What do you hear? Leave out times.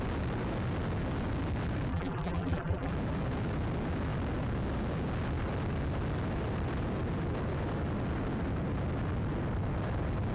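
Steady wind and road noise at motorway speed, with wind buffeting the microphone of a camera riding on a moving vehicle.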